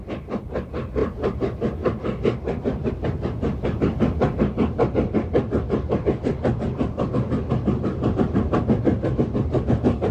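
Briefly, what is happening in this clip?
LNER A4 Pacific 'Union of South Africa' under steam, its three-cylinder exhaust beating rapidly and evenly and growing steadily louder as it approaches.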